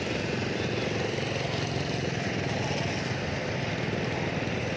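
Motorcycle engine running steadily under the rider, a fast even pulse without revving.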